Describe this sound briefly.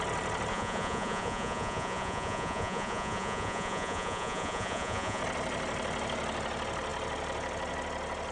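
Caterpillar 3406B inline-six diesel of a 1991 International Eagle dump truck idling steadily.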